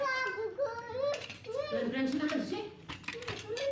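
A child talking in a small room in high-pitched, broken phrases. Several sharp clicks cut in about one and a half seconds in and again after three seconds, from hands handling the metal fixing unit.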